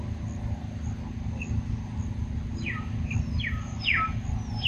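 A bird calling in the forest: four quick whistled notes, each falling steeply in pitch, starting about three seconds in, with a faint high chirp repeating evenly behind them over a steady low rumble.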